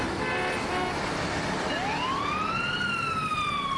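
Street traffic noise with a siren that wails up over about a second, starting about two seconds in, then slowly falls.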